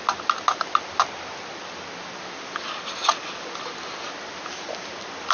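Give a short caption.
Hard plastic toy clicking and tapping as it is handled and turned over: irregular clusters of sharp clicks.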